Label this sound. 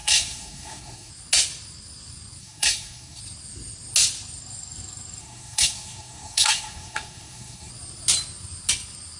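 knocking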